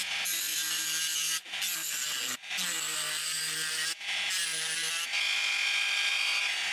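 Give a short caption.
Handheld rotary tool with an abrasive cut-off disc running at a steady whine.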